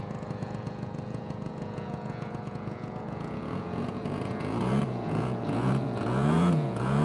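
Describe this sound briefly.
Large-scale radio-controlled warbird model's engine flying past.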